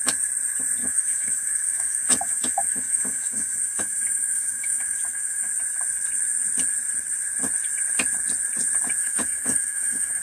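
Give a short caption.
Thin stream of water running steadily from a sink faucet, falling onto a cat's wet fur and into a utility sink, with scattered drips and splashes ticking throughout.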